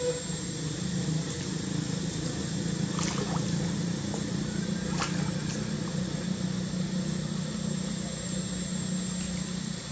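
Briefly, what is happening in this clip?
Water sloshing and trickling as a baby monkey swims and paddles in a shallow pool, with a few brief splashes.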